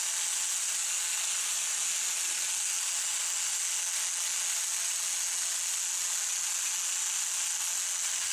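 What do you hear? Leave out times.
Electric toothbrush running steadily, its spinning bristles scrubbing foam cleaner off the metal base of a radio valve, giving a constant high hiss.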